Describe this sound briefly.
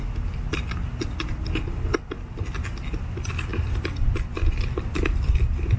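Screws being backed out of the bonnet of a Hunter sprinkler valve: irregular small clicks and scrapes of tool on screw heads and plastic, over a steady low rumble.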